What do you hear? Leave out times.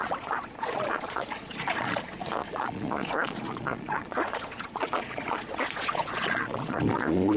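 Ducks quacking, many short calls following one another irregularly.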